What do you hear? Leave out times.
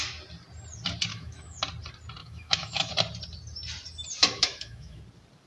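Sharp clicks and knocks of a three-pin plug being pulled from one wall socket and pushed into the next on a modular switchboard.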